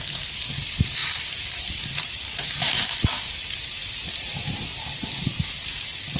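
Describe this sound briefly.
Skewered meat sizzling over wood embers in a wire grill basket: a steady high hiss with scattered sharp pops and crackles.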